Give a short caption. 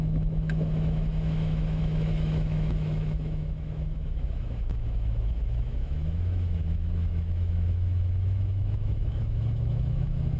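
Car engine running at driving speed, heard from inside the cabin over steady tyre rumble on a gravel road.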